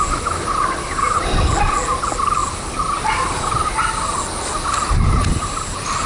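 Crickets chirping in fast pulsed trills with no break. Two dull thumps land over it, about one and a half seconds in and a louder one about five seconds in.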